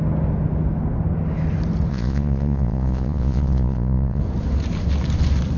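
Crackling rustle of dry leaves and twigs on the forest floor, thickest about two seconds in and again near the end, over a steady low hum.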